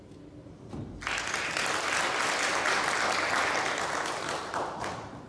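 Audience applauding. The applause breaks out about half a second in, holds for about four seconds, then dies away near the end.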